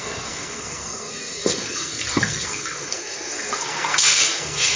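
Water sloshing and splashing in a tank as a vehicle radiator is held under for an immersion leak test, with a few small splashes and then a loud gush of pouring water about three and a half seconds in as the radiator is lifted out.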